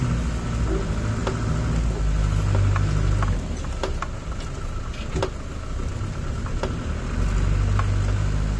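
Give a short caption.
Land Rover Defender's engine running as it drives through snow, a low drone that swells and eases several times with the throttle, with scattered knocks and rattles from the vehicle.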